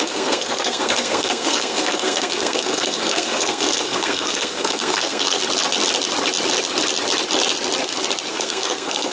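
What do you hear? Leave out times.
A dog running on a dog treadmill: a fast, steady clatter of paws and claws on the moving belt, mixed with the machine's rattle.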